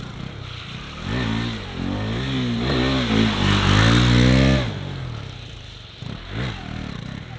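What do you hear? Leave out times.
KTM RC 390's single-cylinder engine revving hard, its pitch climbing and falling again and again as the bike is throttled through a drift attempt.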